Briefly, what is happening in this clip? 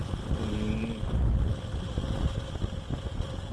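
Motorstar Easyride 150N motorcycle running at a steady cruising speed, with wind buffeting the camera microphone in uneven gusts of low rumble.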